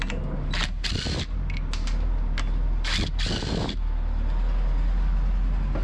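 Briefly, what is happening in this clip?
Workshop tool work on a brush cutter.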